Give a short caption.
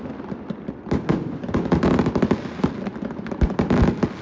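Consumer-grade 1.4G fireworks cakes firing a continuous barrage.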